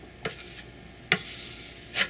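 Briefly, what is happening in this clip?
Wide steel filling knife scraping drywall filler across a pine board in a string of short strokes.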